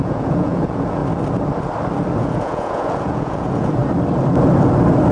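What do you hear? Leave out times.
Steady cabin roar of a Boeing 747SP in flight.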